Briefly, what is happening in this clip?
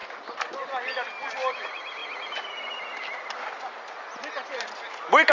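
Voices calling out across a football pitch over a steady outdoor background.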